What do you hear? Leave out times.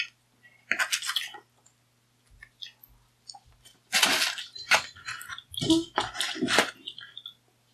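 Close-miked eating sounds: thin-crust pizza being chewed, picked at and pulled apart by hand.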